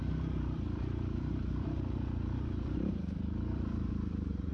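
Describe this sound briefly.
Dirt bike engine running continuously during off-road racing, its pitch rising and falling as the throttle opens and closes. A few short knocks and clatters in the later part.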